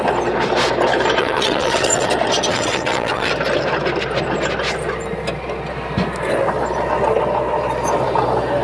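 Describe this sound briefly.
Small crawler bulldozer's diesel engine running under load while pushing soil, with a steady low hum and scattered metallic clanks from the tracks.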